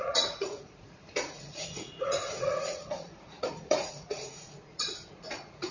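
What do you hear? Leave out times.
A steel spoon stirring and clinking against a small steel saucepan of boiled carrot and apple pieces, in many quick knocks and scrapes. Short pitched whines come and go among them.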